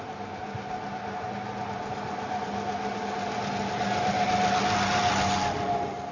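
Pre-1905 veteran car's engine and running gear going by, with a steady whine, getting louder as it passes close by and dropping away near the end.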